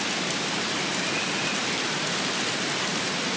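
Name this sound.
rain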